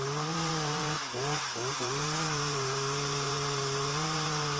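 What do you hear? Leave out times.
Stihl chainsaw at full throttle ripping lengthwise through a very hard log.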